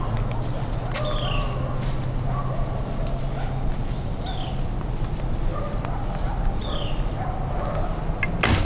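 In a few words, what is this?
deer running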